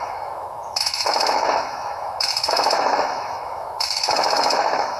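Three short bursts of rapid automatic cannon fire from an air-defence gun turret, each lasting under a second and coming about a second and a half apart. The sound is heard through a screen's speaker and picked up again by a phone.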